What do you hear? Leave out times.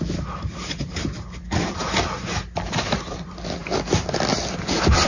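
Cardboard ammunition box being pushed and worked into a tight cutout in dense foam: irregular scuffing and rubbing of cardboard on foam, with a few soft knocks.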